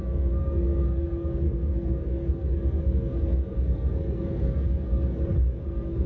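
Jet airliner's engines running at high power with a steady whine, over a heavy low rumble of the wheels as the aircraft rolls along the runway, heard from inside the cabin.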